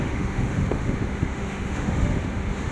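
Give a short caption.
Long-reach excavator's diesel engine running steadily under load while the boom drags the bucket through the soil.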